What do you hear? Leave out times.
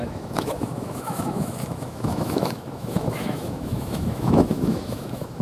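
Indistinct voices of rugby players calling out across an open field, with occasional short knocks and thumps from contact work.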